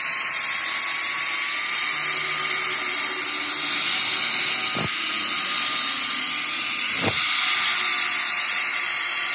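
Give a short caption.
Electric angle grinder running steadily with a high whine and hiss, its disc grinding down the weld bead on a broken crankshaft that has been welded back together.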